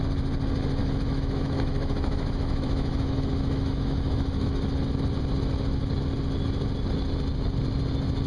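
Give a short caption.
Helicopter cabin noise with the doors off: a steady, loud drone of rotor and turbine engine.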